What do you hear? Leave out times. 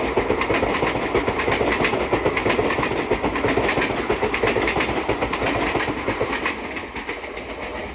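Express passenger train hauled by a WAP-7 electric locomotive passing close at speed.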